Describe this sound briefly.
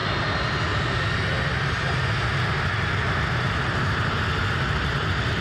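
Boeing 747-400 jet engines running steadily as the airliner rolls past on the ground, a dense, even noise with a faint high whine over it.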